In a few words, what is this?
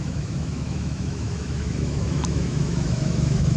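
vehicle engine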